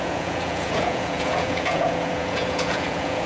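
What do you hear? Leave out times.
Cat 336 Next Generation hydraulic excavator working a demolition grab: the diesel engine and hydraulics run steadily under a scatter of knocks and crunches from concrete and masonry being broken and dropped.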